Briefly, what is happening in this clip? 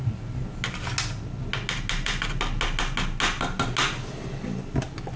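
Small plastic spoon stirring and scraping in a plastic candy-kit tray.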